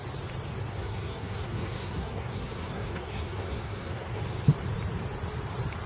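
Steady high-pitched chorus of insects, unbroken throughout, with a single short thump about four and a half seconds in.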